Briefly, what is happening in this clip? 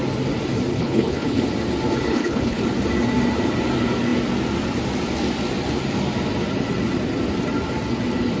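Lionel O-gauge toy trains running on tubular three-rail track: a steady rumble of wheels and motors.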